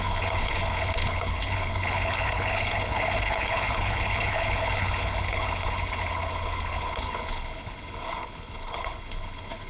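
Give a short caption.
BMW R1200GS Adventure's boxer-twin engine running while riding a gravel dirt road, mixed with wind rush and tyre noise, and scattered ticks of stones.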